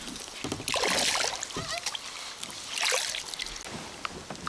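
Water splashing beside a kayak as a hooked bass is landed by hand and lifted from the water: two splashes, one about a second in and a shorter one about three seconds in.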